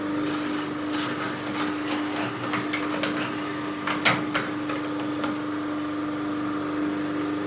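Champion 2000+ juicer running with its wheatgrass attachment, its motor giving a steady hum while leafy greens are pushed down the chute and crushed by the auger, with irregular crackling and snapping and one sharper crack about four seconds in.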